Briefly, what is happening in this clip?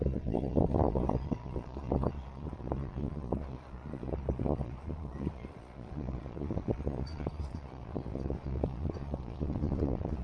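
Wind buffeting a phone microphone outdoors: an uneven low rumble that surges and drops in gusts.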